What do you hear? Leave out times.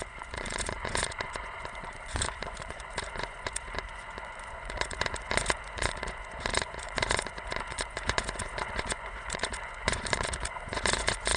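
Skis sliding and scraping through snow while being towed, with a constant run of crackles, clicks and knocks.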